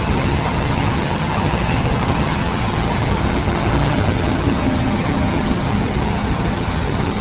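Road traffic: cars driving across a railway level crossing, with steady engine and tyre noise and a low rumble.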